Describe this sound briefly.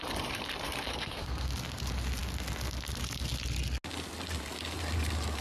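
Footsteps on a frost- and snow-covered footpath, an irregular crunch and crackle.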